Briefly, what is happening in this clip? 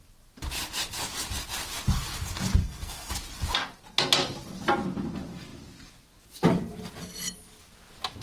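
A string of workshop handling sounds: rubbing and scraping of a cloth against a steel hammer head.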